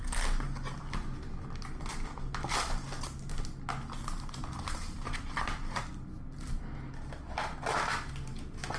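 2020-21 Panini Prizm Fast Break cardboard box being opened and its wrapped card packs lifted out and set down: short bursts of cardboard rubbing and wrapper crinkling, a few seconds apart.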